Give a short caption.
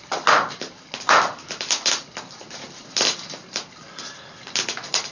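Open wood fire of sticks crackling, with irregular sharp pops that throw sparks.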